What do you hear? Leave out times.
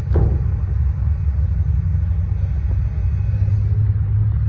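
Low, steady rumble of a column of sports cars rolling slowly up the track behind a safety car.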